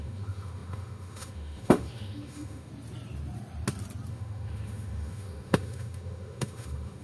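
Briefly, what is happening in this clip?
A hand tool striking and chopping into packed earth while digging: a few sharp knocks.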